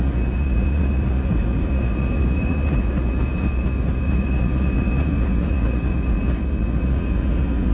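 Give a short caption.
Airbus A320's jet engines running steadily, heard from inside the passenger cabin: a loud, even drone with a constant high whine over a deep rumble.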